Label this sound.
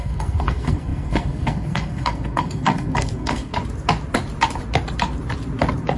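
horse hooves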